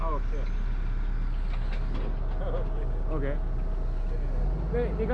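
Hydraulic excavator's diesel engine running steadily, heard from inside the operator's cab; about four and a half seconds in its note steps up and grows louder as the machine is put to work from the controls.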